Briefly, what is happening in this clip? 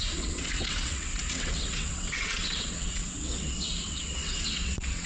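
Birds chirping in short repeated calls over a steady high-pitched insect drone.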